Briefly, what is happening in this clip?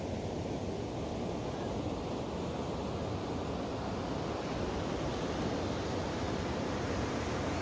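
Ocean surf: waves breaking and washing up a beach in a continuous rush.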